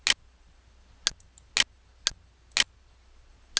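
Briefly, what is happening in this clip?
Computer mouse clicking.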